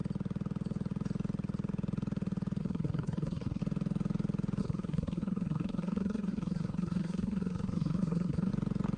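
Motorcycle engine running steadily with a fast, even throb.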